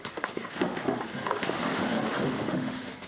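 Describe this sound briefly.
Chopped firewood tumbling out of a tipped wheelbarrow onto the ground, logs clattering and knocking against each other in long bouts with scattered knocks between.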